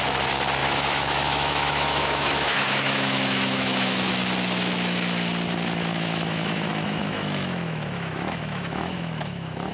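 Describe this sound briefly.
Motorcycle engine recorded on board while riding a race circuit, its revs rising and falling through the corners under loud wind rush.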